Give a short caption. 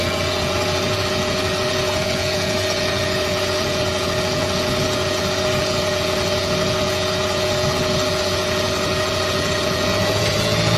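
Old 15 hp Yamaha two-stroke outboard running at idle in a test barrel of water.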